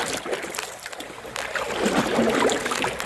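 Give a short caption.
Canoe paddle strokes in calm loch water from an open canoe.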